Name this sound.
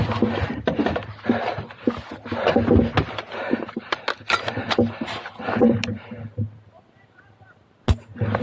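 gunshot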